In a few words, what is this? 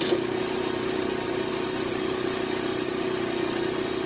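MIG welder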